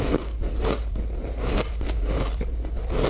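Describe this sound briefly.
Shaved ice being bitten and chewed, crunched close to a clip-on microphone: a dense, continuous run of crisp crackles and crunches.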